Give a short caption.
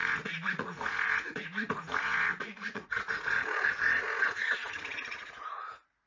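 A beatboxer making vocal percussion mixed with pitched vocal tones.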